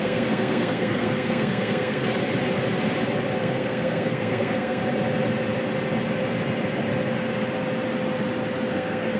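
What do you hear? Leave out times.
Combine harvester heard from inside its cab while harvesting corn: a steady drone of engine and threshing machinery with a constant hum.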